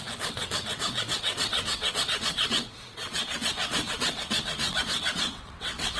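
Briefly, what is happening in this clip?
Rapid back-and-forth strokes of an abrasive rubbing against the cabreuva wood of a kunai, in runs broken by short pauses.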